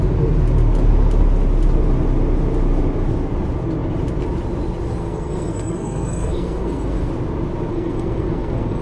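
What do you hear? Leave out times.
A Scania N230UD double-decker bus's five-cylinder diesel engine running, heard from the upper deck with road noise. The engine quietens for a stretch mid-way, with a few brief high squeaks.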